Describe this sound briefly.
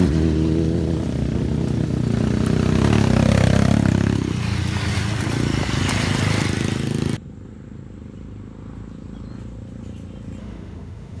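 Off-road motorcycles riding past on a gravel trail.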